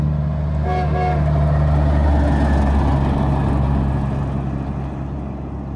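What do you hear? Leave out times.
Semi-truck diesel engines. First a steady engine drone heard from inside the cab.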